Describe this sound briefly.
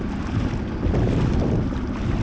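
Water rushing and splashing along the hull of a moving dinghy, with wind buffeting the microphone and a faint steady motor hum underneath.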